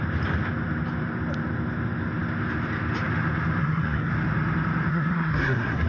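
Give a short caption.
Steady drone of a moving bus heard from inside the cabin: engine hum and road noise, with scattered short clicks and rattles.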